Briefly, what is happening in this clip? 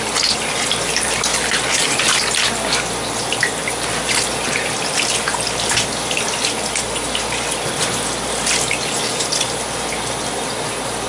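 Tap water running from a flexible hose onto a pufferfish and a wooden cutting board, with irregular splashes and patters as hands rub the fish clean under the stream.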